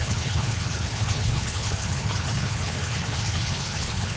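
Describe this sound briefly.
Steady hiss of falling rain over a low rumble.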